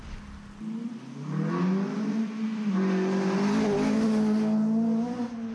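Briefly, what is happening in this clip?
Honda Civic FN2's four-cylinder engine through a TDI North 3-inch cat-back exhaust as the car drives past on a wet road, with tyre hiss. Its note falls away as it passes.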